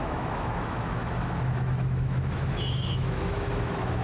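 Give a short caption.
Road traffic: cars passing through an intersection with idling engines humming low.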